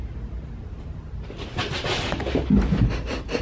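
A cat chewing on a piece of plastic: faint crinkling and crackling about halfway through, then a few soft knocks.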